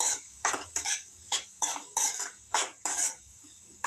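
Metal spoon stirring and scraping green peas and masala around an aluminium kadai: a string of quick scrapes against the pan, about two or three a second.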